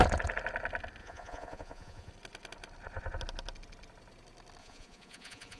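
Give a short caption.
Underwater sound of an 80 cm band-powered speargun firing.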